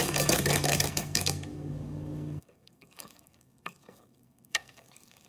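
Chocolate chips shaken from a plastic cup, rattling into a mixing bowl as a quick dense patter for about the first second and a half. After a sudden cut, a few faint soft ticks of a spoon stirring thick pancake batter.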